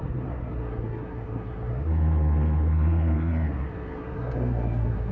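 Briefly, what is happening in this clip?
Car engine running at low speed with a deep, steady rumble.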